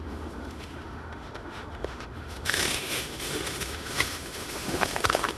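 Crunching and crackling of footsteps on dry leaves and loose ground, starting about two and a half seconds in, over a low steady rumble.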